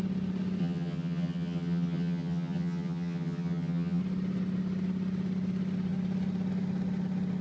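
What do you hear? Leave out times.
Small plane's engine and propeller droning steadily, heard inside the cabin.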